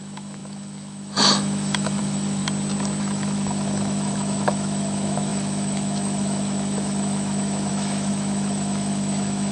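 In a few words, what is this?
aquarium pump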